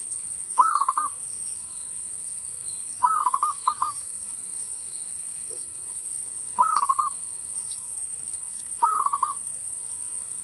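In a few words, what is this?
zebra dove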